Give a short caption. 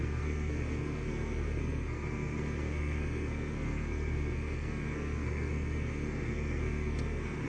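2011 Carrier 3-ton heat pump outdoor unit running just after finishing its defrost cycle: a steady low hum of compressor and condenser fan with a slow, regular throb.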